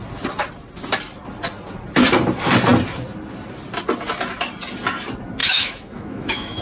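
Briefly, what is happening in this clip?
A plywood disc being handled and set down on a table saw's top: scattered light knocks and scrapes.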